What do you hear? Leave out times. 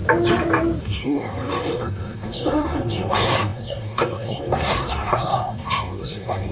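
A kitchen knife tapping and scraping on a cutting board in an irregular series of short clicks, with faint clucking calls in the background.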